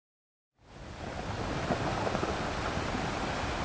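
Ocean surf: a steady wash of breaking waves that fades in about a second in, after a moment of complete silence.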